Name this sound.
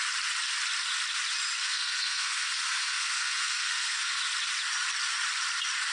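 kingfisher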